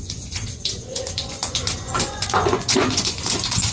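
Irregular sharp pops and crackles from hot oil in a small steel tempering pan on a gas burner, spluttering as ingredients go in.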